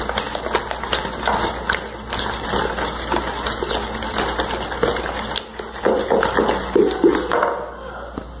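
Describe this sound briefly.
A spoon stirring and beating cornmeal batter in a plastic bowl.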